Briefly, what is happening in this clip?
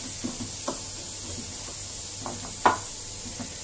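Coarse fresh-corn batter being mixed in a bowl: a few faint, irregular taps and scrapes.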